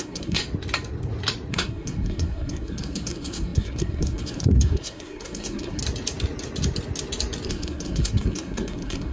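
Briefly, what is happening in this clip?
Hampton Bay Genoa ceiling fan running, blades spinning, with a fast clicking rattle over its hum. Several low thumps come through as the housing is handled, the loudest late on.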